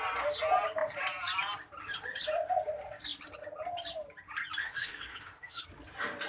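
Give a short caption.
Caged birds calling: a steady run of short chirps and calls from several birds, one after another.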